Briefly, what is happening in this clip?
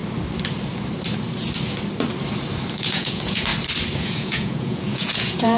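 Crinkly rustling and handling noises close to the microphone, a string of short scrapes and taps.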